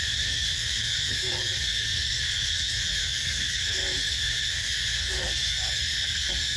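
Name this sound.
insects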